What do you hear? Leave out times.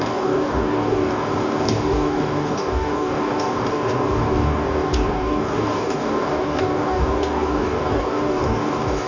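Pancake batter frying in a pan of hot sunflower oil: a steady sizzle with many small, irregular pops and crackles of spitting oil, over a steady hum.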